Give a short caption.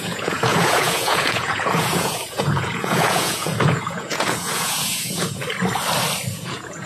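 Tall grass swishing and rustling against the phone as someone pushes through it, in quick irregular brushes.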